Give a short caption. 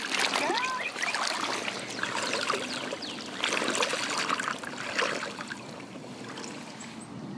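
Water sloshing and swishing around the legs of someone wading in chest waders.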